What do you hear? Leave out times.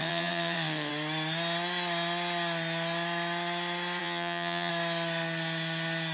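Gasoline chainsaw cutting into a large oak trunk during felling.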